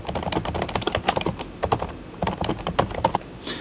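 Typing on a computer keyboard: a quick, irregular run of key clicks that thins out in the second half.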